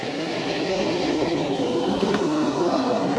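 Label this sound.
ocean surf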